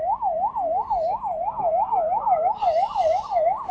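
An emergency vehicle's siren in a fast yelp, its pitch sweeping up and down about four times a second.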